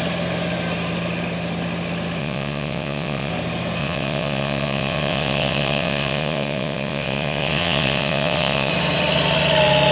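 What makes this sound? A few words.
tractor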